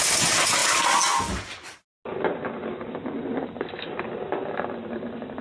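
A loud clatter lasting about two seconds as a cat leaps at stockings hanging on a metal fireplace screen. After a brief silence, faint scattered clicks of a plastic ball rolling in a ball-track cat toy as a cat paws at it.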